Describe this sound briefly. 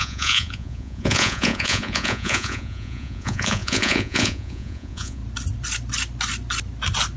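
A toothbrush and a pointed tool scrubbing and scraping the bare plastic-and-metal midframe of a Samsung Galaxy A02s, cleaning the frame for a new screen. The scrubbing comes in irregular short scratchy bursts, with sharp clicks and taps of the tool on the frame.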